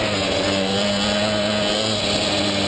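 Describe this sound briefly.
Pocketbike's small two-stroke engine heard from on board, buzzing without a break.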